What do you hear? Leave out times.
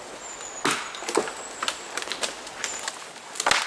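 A bird gives short, high falling calls over woodland quiet.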